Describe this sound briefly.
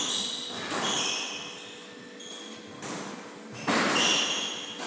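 Squash rally.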